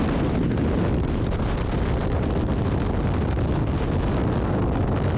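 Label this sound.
wind noise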